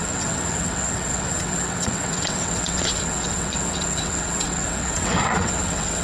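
Fish knife cutting into a whole yellow jack on a plastic cutting board, with a few small clicks and taps of the blade, then a short scraping rustle about five and a half seconds in as the fish is handled on the board, under a steady faint high whine.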